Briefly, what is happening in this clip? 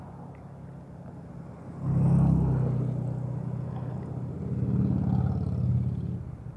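A motor vehicle's engine running with a low, steady hum.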